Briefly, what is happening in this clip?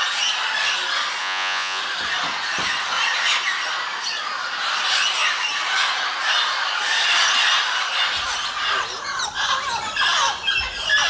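A large flock of parrots calling together, a dense din of squawks and shrill chatter.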